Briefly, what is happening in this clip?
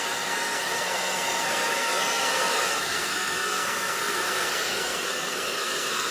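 Handheld hair dryer running steadily with a faint whine, blowing air onto wet paint.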